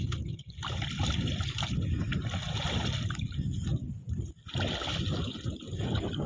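Water splashing and trickling as wet water weeds are hauled up out of the shallows into a wooden boat, in uneven rushes with two brief lulls.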